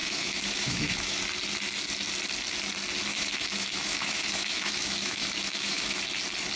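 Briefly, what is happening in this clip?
Chicken breasts with asparagus and garlic frying in butter in a nonstick pan, a steady sizzle.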